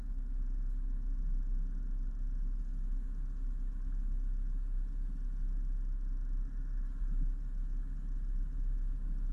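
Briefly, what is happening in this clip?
Mercedes-Benz C-Class coupe driving on a wet road, heard from inside the cabin: a steady, loud low rumble of engine and road noise.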